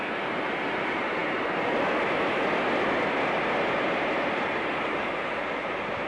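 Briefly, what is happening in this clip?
Twin-wire electric arc metal spray gun running, with a steady, loud rushing noise as it sprays molten metal.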